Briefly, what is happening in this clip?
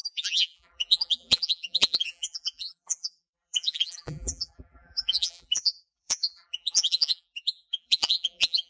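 European goldfinch twittering: rapid, high chirps in quick phrases broken by short pauses.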